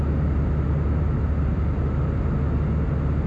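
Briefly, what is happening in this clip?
Steady cabin drone of an Airbus A320 in flight, heard inside the cabin: engine hum and rushing airflow over a deep low rumble that holds constant.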